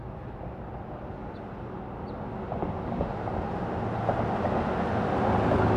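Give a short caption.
2020 Mercedes-Benz GLS 580 SUV, with its twin-turbo V8, driving past.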